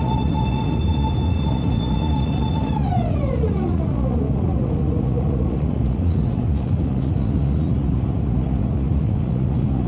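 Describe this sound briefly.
Steady loud engine and airflow rumble in the cabin of an Airbus A380 in its climb.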